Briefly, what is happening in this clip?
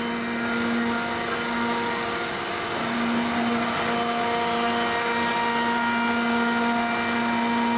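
Techno HDS CNC router spindle spinning a 2.5-inch Amana fly cutter as it skims the spoilboard: a steady whining hum over a broad rushing noise. The hum fades briefly and returns a few times as the head works back and forth.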